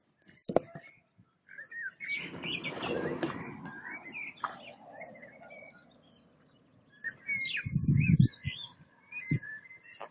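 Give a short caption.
Several birds singing, with many short, varied whistled chirps and calls overlapping.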